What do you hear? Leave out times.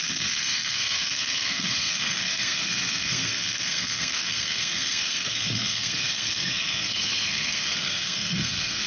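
Toy train locomotive modelled on a Krauss tank engine running along plastic track. Its small electric motor and gears make a steady whine, with a quick uneven clicking of the wheels over the track joints. It grows louder as it comes back close.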